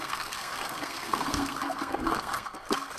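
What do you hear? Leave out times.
Toilet flushing.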